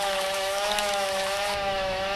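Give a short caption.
Stream water trickling and pouring over stones.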